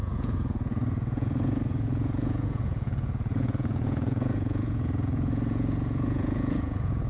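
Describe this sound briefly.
Single-cylinder dual-sport motorcycle engine running under way, with the engine note shifting briefly a few times as the throttle changes.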